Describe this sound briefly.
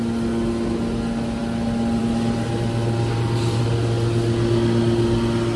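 Hydraulic power unit of a scrap metal baler running.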